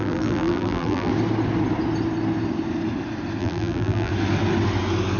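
Diesel truck engines running as the trucks drive past on the road, a steady engine hum with road noise that swells again about three and a half seconds in as the next truck comes by.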